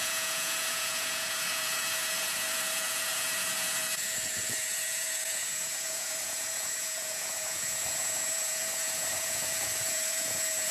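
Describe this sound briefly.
Drill press motor running with a steady whine while a small bit drills into an aluminium truck piston.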